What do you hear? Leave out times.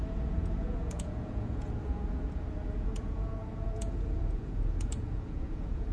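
Computer mouse button clicking about a dozen times at irregular intervals, many as quick press-and-release pairs, over a faint low hum.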